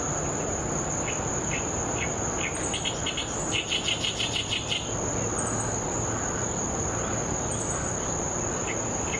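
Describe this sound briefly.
An insect's continuous high-pitched trill holds one unbroken tone throughout, with a small songbird's short chirping phrases coming in several bursts over it.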